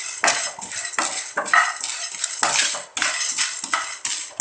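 A wooden spatula stirs roasting split chana dal and garlic in a nonstick frying pan. The dry lentils scrape and rattle across the pan in quick repeated strokes, about two or three a second.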